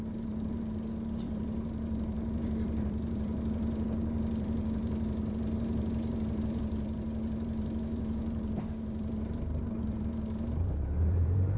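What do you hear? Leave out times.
Detroit Diesel Series 50 engine and Allison transmission of a 1999 New Flyer D40LF bus, heard from on board: the engine and drivetrain tones fall as the bus slows.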